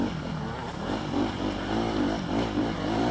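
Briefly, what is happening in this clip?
Honda CRF250R single-cylinder four-stroke dirt bike engine revving up and down over and over under throttle as it rides a rough, rutted trail.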